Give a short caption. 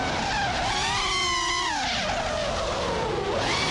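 5-inch FPV freestyle quadcopter's brushless motors and propellers whining.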